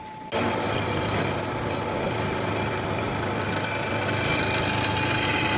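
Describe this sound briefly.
Milling cutter machining the counterweights of an engine crankshaft, trimming them for piston clearance: a steady cutting noise with a high ringing whine.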